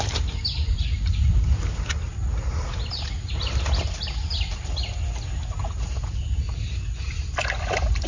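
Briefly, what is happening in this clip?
Small birds chirping over and over above a low steady outdoor rumble.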